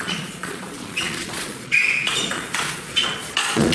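Table tennis rally: a celluloid-type ball struck back and forth, with sharp pings of ball on rubber bats and on the tabletop several times in a few seconds. A louder, deeper thump comes near the end.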